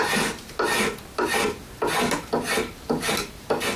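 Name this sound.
carving knife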